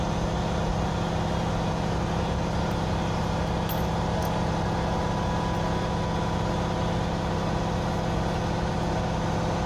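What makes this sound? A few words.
machine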